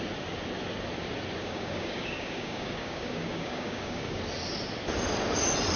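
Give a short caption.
Steady hissing background noise of an animal enclosure.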